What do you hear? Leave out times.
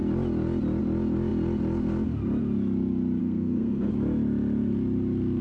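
ATV engine running at a low, steady speed.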